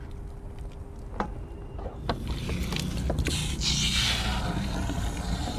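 Water from a hose splashing onto the deck and running into the deck fill fitting, filling the sailboat's fresh-water tank. It starts as a hiss about two seconds in and is loudest near the middle, after a few light knocks.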